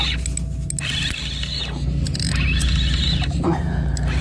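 Penn spinning reel whirring in bursts of about a second, three times, while a hooked blackfish is fought, with a steady low rumble underneath.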